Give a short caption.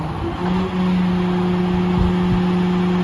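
Mack LR garbage truck's diesel engine running.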